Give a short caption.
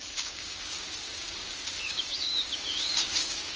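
Iberian wolf pups scuffing and crackling on dry gravel as they tug and chew at a prey carcass, in irregular clusters of sharp rustles.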